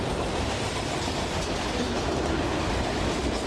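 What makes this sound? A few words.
freight train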